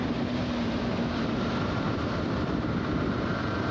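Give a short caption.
Sport motorcycle riding at speed, heard on board: a steady rush of wind over a running engine.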